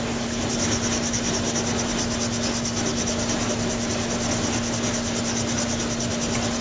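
A small abrasive rubbed in even back-and-forth strokes over the tip rail of a metal Dukoff saxophone mouthpiece, giving a soft, steady scratching as minor nicks are smoothed out.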